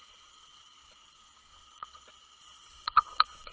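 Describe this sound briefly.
Sound picked up by an underwater camera in its housing: a steady high whine.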